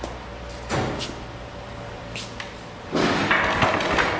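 Steel pallet rack upright frame being handled on a concrete floor: scattered metal knocks, then a louder clattering, rattling stretch from about three seconds in as the frame is lowered.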